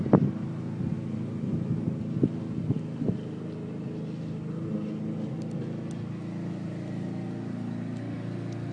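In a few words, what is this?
motor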